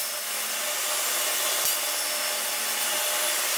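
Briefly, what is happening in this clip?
DeWalt jobsite table saw running and cutting through white laminate-faced board, a steady whine and hiss of blade in wood. The sound changes abruptly a few times as short clips of the cuts follow one another.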